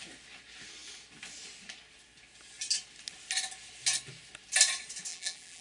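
Scattered light clinks and clatters of objects being handled, a few sharp ones about three to five seconds in.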